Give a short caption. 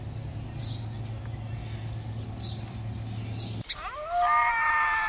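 Birds chirping and calling, with a run of loud whistled calls that slide steeply downward, one after another. Before them comes a stretch of steady low hum.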